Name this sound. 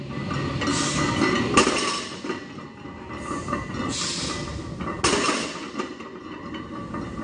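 barbell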